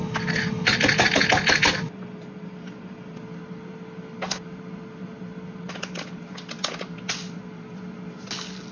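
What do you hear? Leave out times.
Kitchen handling sounds.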